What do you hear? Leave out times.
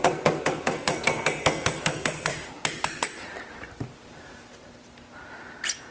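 Small hammer tapping a punch to drive out the roll pin at the back of a Smith & Wesson M&P pistol frame, the pin that holds the sear housing block. A few short groups of light taps come first.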